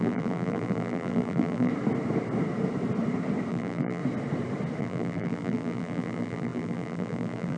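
Passenger train cars passing at speed: a steady rumble of wheels on rail that eases slightly near the end.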